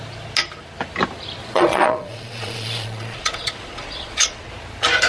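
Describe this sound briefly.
Irregular metallic clicks, knocks and rattles of flexible steel conduit and wiring being handled and pulled loose from a boiler level control's metal-and-plastic switch box, over a low steady hum.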